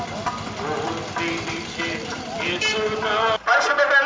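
Street noise: a motor vehicle engine running under scattered voices. It cuts off abruptly shortly before the end, and a man starts speaking.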